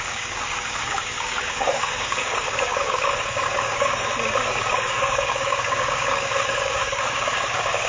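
Whole lembat catfish frying in hot oil in a wok, a steady crackling sizzle that grows a little louder about one and a half seconds in.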